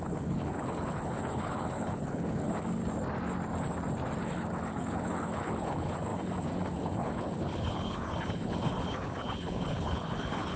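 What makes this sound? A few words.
ATV engine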